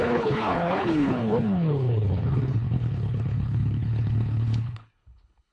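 Engine of a custom Kawasaki KX636 hill-climb bike revving hard and wavering on the climb, then falling in pitch over about a second to a steady low running note as the climb fails and the bike goes over on its side. The engine cuts off suddenly near the end, followed by a single click.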